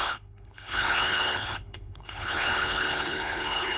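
Milwaukee M18 Fuel 2853 brushless cordless impact driver, run in short trigger pulls. A run stops just after the start, a second lasts about a second, and a longer one of nearly three seconds follows. Each time the motor whines up in pitch and settles to a steady whine.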